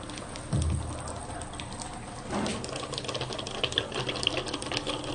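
Water running into a 15-litre electric geyser's tank as it fills through the inlet pipe: a faint steady rush with scattered small clicks. There is a low thump about half a second in.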